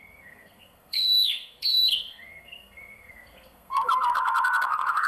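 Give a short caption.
White-rumped shama (murai batu) calling: clusters of short, sharp, high notes, repeated throughout.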